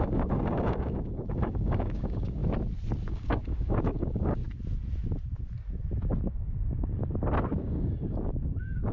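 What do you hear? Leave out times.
Strong wind buffeting the camera microphone: a loud, steady low rumble with gusty crackling throughout.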